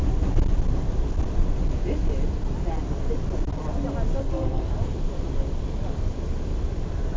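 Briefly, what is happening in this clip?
Inside an R179 subway car in motion: loud, steady rumble of the train's wheels on the rails and its running gear, with no let-up.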